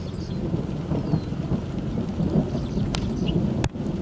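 Low rolling rumble of thunder from a nearby thunderstorm, swelling through the middle. Two sharp clicks come about three and four seconds in, the second the loudest.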